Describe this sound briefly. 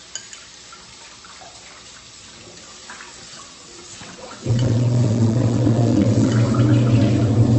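A fork clinks and scrapes lightly against a ceramic bowl as eggs are whisked.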